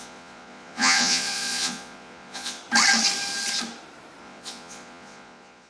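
Intermec PM43 thermal label printer in peel-off mode feeding out labels: twice, a click and then about a second of motor whirring with a steady whine as a label is printed and presented on the peel bar. A few lighter clicks fall between.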